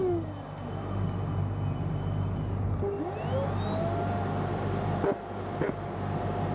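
Dust-extracted orbital sander winding down to a stop, then about three seconds in spinning back up to a steady whine as it sands primer with 320-grit paper to knock down orange peel. The dust extractor hums steadily underneath, and two short knocks come near the end.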